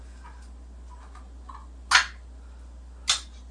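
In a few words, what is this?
kitchenware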